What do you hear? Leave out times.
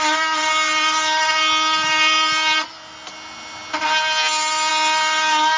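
Makita cordless oscillating multi-tool plunge-cutting into a pine board.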